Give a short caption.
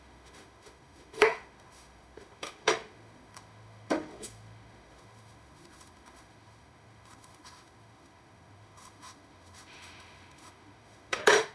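Chef's knife slicing a small sweet pepper on a wooden cutting board: sharp single knocks of the blade hitting the board, about fifteen at irregular intervals, with quiet pauses between.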